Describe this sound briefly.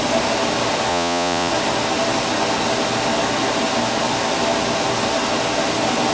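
Steady fan-like hum and hiss of room noise, with a few faint steady tones running through it.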